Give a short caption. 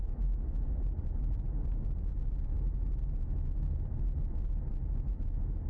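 Steady low rumble of a car driving on a city street: engine and road noise.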